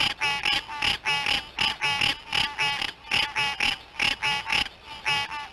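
Green tree frog calling: a fast series of short calls, about three a second, broken by a brief pause or two.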